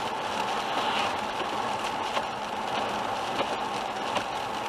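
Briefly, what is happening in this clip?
Steady road noise of a car driving on a wet highway in rain, heard from inside the cabin: tyres hissing on wet asphalt and rain on the windscreen over a constant hum.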